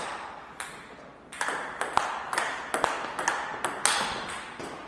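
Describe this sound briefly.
Table tennis rally drill: a celluloid-type ball clicks rapidly off rubber-faced rackets and bounces on the table, with sharper, louder smash hits among the blocks.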